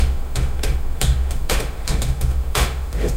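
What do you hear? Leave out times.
Typing on a computer keyboard.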